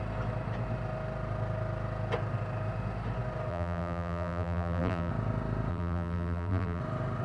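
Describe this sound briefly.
Small engine of a Kellfri mini backhoe running steadily, driving the hydraulics as the arm digs.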